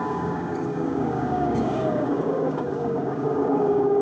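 Electric winch motor whining under load as it hauls a stuck LuAZ out of a muddy rut. Its pitch sinks slowly and it grows a little louder toward the end as the strain comes on.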